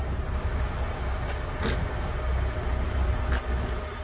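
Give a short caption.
Low, steady rumble of a car engine idling.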